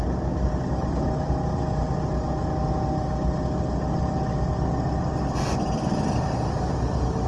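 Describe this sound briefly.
JLG telehandler's diesel engine running steadily as its boom lifts a car.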